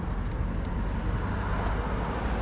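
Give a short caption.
Cars driving past on a city road, each swelling and fading, over a steady low rumble of traffic.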